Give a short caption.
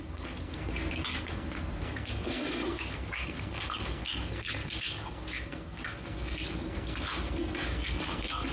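Close-up mukbang eating sounds: two people slurping bibim-myeon noodles in sauce and chewing, with many small wet clicks and smacks.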